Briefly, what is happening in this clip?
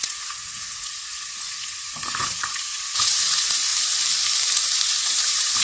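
Sliced onions frying in oil, sizzling.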